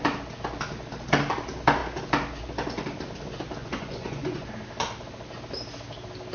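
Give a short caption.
Typing on a MacBook laptop keyboard: irregular key clicks in short runs with brief pauses between them.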